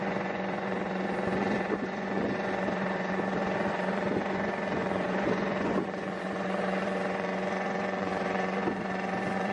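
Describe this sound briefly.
Engine of a river passenger launch running at a steady cruise, a constant low drone with a hum of steady overtones.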